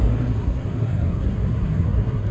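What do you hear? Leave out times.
Honda Click scooter's single-cylinder engine running at low speed, a steady hum mixed with wind and road noise, as the scooter rolls slowly.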